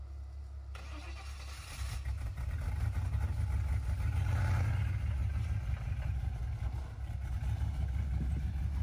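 Off-road vehicle engine running with a low, steady hum, then revving louder about one and a half seconds in. It is strongest around the middle, eases briefly, and picks up again near the end.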